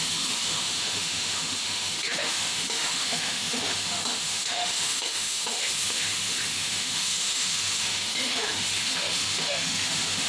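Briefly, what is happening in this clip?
Sliced chorizo and onions sizzling in a wok in a splash of soy sauce, with a steady hiss.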